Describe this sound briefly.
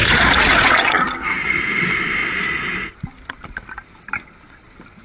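Scuba diver breathing through a regulator underwater: loud gurgling bursts of exhaled bubbles, each trailing off into a quieter hiss.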